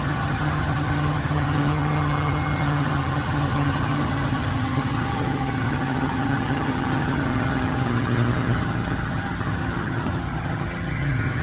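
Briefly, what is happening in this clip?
Polaris snowmobile engine running while riding.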